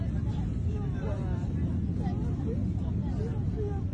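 Many passengers' voices crying out and calling over one another inside an airliner cabin, over a loud, steady low rumble of cabin noise.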